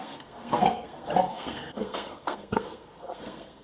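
Piglets squealing and grunting in short calls as they jostle for the sow's teats. The calls are thickest in the first second and a half and thin out afterwards, with a few short knocks around the middle.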